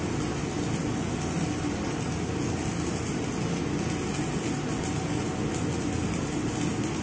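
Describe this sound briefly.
Arc welding on a steel hydraulic pipe with stick electrodes: the welding arc gives a steady, even hiss, with a low steady hum underneath.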